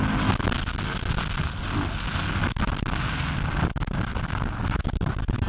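Four-stroke motocross bike engine running hard, heard from a rider-mounted camera, with heavy wind rumble on the microphone and the sound cutting out for an instant several times.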